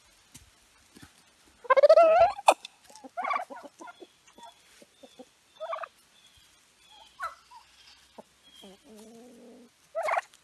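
White domestic turkeys gobbling and calling: one loud rippling gobble about one and a half seconds in, then several shorter calls, with a lower, steadier call shortly before the end.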